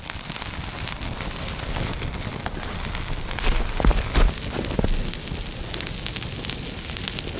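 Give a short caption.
Freshly lit campfire of birch bark and dry spruce twigs crackling as it catches, with frequent small sharp pops over a low hiss. A few louder thuds come now and then.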